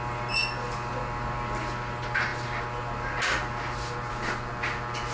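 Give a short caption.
Steady electrical hum throughout, with a few short clinks of a spoon and fork against a plate.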